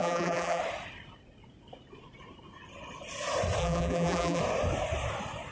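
Ocean surf. A wave washes in and fades to a lull about a second in, then the next wave breaks with a low rumble from about three seconds in.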